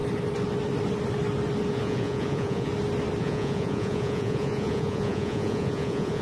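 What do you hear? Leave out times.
Steady machinery hum with one constant tone, from a barge's cobblestone-unloading machinery, over an even rush of stones running down through the hold into the conveyor trough.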